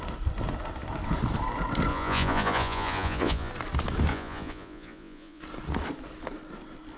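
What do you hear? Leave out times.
Stark Varg electric dirt bike ridden slowly off-road.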